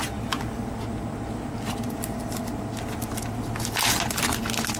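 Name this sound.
plastic packaging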